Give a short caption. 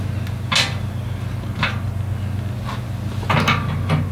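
Scattered sharp metallic clicks and clinks of a bolt, lock washer and nut being handled and started by hand on the steel top edge of a John Deere 1025R loader bucket, over a steady low hum.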